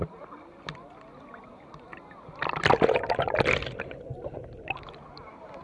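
River water splashing and sloshing right at a microphone held at the water's surface, loudest for about a second and a half in the middle.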